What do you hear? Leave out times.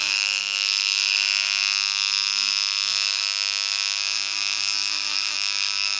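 Power engraving pen buzzing steadily as its point cuts lines into polished granite, engraving a portrait along scratched guide lines.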